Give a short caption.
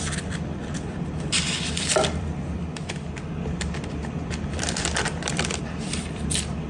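Parchment paper rustling and crinkling in short bursts as it is handled around a glazed cake.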